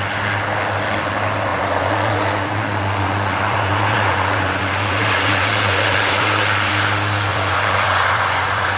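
Four-engine turboprop military transport, a C-130 Hercules, taxiing along the runway: a steady propeller drone with a strong low hum and a rushing hiss above it, easing off slightly near the end.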